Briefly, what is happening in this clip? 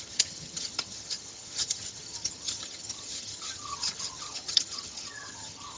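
A rag wiping and scrubbing around the aluminium transmission case and valve body, with faint rustling, many small clicks and ticks, and a few short squeaks, as the leak stain around the wiring loom grommet hole is cleaned off.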